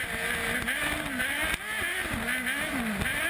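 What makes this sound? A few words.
kart engine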